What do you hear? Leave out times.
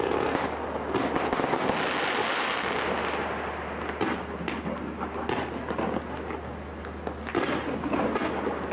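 Fireworks display: a pyrotechnic waterfall of sparks and aerial shells going off together.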